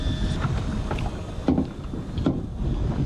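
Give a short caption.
Wind buffeting the microphone on a boat at sea, a heavy low rumble, with scattered knocks and clicks from gear on deck.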